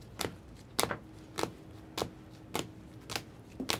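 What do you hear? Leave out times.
Trading cards in rigid plastic holders clicking against one another as a stack is flipped through one card at a time.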